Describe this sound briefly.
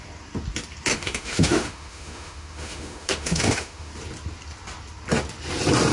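Packing tape being peeled off the top seam of a large cardboard box and the flaps pulled open: scattered scrapes and rustles.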